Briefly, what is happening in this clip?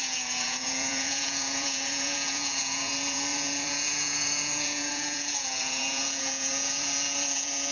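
Small two-stroke brush cutter engine running at high, steady revs while cutting weeds.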